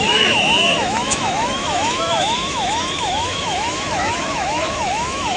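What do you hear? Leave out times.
Emergency vehicle siren on a fast yelp.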